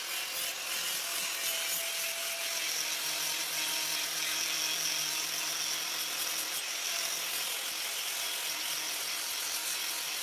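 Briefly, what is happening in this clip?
Handheld angle grinder running steadily with its disc ground against the steel blade of a curved khara cleaver to sharpen its edge: a continuous grinding hiss without a break.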